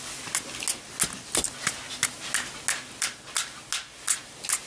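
Sellotape-reinforced Lego speedboat model being banged repeatedly, a string of sharp plastic knocks about three a second, as a test that it can take impact.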